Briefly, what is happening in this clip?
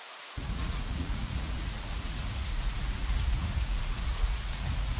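Steady rain falling.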